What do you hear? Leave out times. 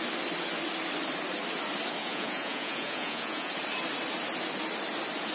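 Water rushing as it cascades over rocks down a waterfall, a steady loud rush with no breaks.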